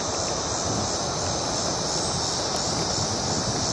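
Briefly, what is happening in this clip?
Steady high-pitched chorus of insects, crickets or similar summer insects, over a soft even rushing of river water and breeze.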